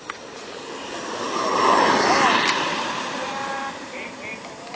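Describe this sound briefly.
Radio-controlled model airplane landing: a thin high motor whine falling slowly in pitch.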